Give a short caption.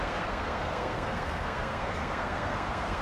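Steady, even roar of distant jet airliner engines carrying across the airfield, with no breaks or distinct events.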